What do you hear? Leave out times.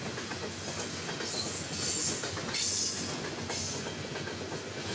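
Loaded coal hopper cars of a Norfolk Southern freight train rolling past.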